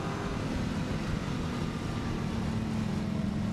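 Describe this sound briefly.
Motorcycle engine running at road speed under a steady rush of wind noise. Its pitch climbs under throttle and steps up and down with gear changes.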